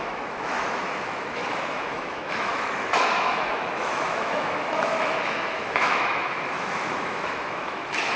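Ice rink noise: skates scraping across the ice with a few sudden louder scrapes and thuds, echoing in the large hall.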